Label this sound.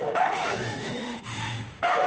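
dog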